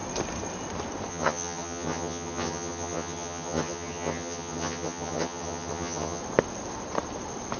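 A steady high-pitched insect chorus from the undergrowth, with irregular sharp taps of footsteps on a stony dirt trail roughly every half second to a second.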